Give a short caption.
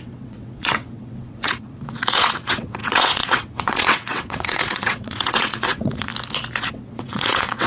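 Slime being poked and pressed by hand.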